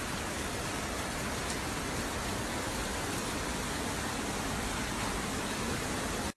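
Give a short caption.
Fast-flowing floodwater and heavy rain.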